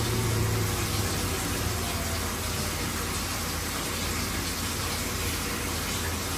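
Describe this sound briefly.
Glow-worm Micracom combi boiler running through an ignition attempt with its gas supply isolated, so it cannot light: a steady hiss with a low hum.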